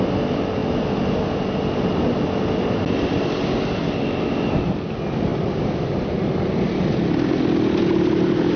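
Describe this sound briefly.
Scooter engine running at road speed, heard from on board.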